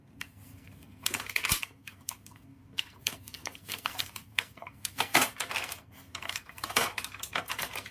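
Clear plastic blister packaging on a toy's cardboard backing clicking and crackling under fingers, a string of irregular sharp clicks and taps as it is pressed and peeled open.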